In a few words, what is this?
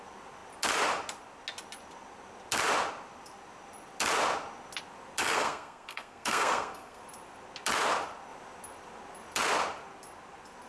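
rifle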